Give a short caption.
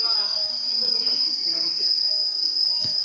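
Night insects chirping in a steady, unbroken high-pitched chorus, with faint shouts of players and occasional soft ball kicks underneath.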